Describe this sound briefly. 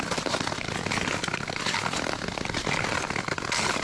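Nordic skate blades gliding over rough natural lake ice.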